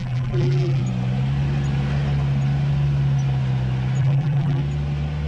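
UAZ off-roader's 2.4-litre engine running steadily under load, pulling through deep mud in four-wheel drive with one low range engaged, heard from inside the cab; it gets a little louder about a second in.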